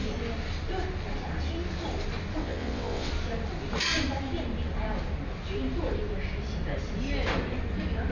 South Station Road, Shanghai - In the convenience store inside
In the convenience store inside, Radio program sound, Voice prompts to enter the store when, Binaural recording, Zoom H6+ Soundman OKM II